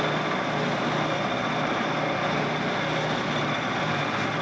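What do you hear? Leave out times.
Shopsmith running, spinning a long stainless steel rod that is being polished with a towel. It makes a steady whir with a regular pulsing hum.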